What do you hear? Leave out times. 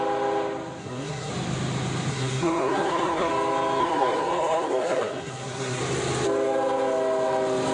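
Air horn of an approaching GE Evolution Series (GEVO) diesel locomotive sounding three long blasts.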